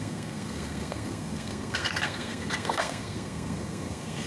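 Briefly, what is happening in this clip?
Paper handling of a softcover photobook.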